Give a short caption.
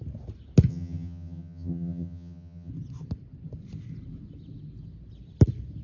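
A football being struck, caught and landing on an artificial-turf pitch: about nine sharp, separate thuds, two pairs of them close together, over a low rumble.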